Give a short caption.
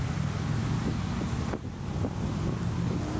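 Wind buffeting the microphone over a steady low rumble of outdoor background noise.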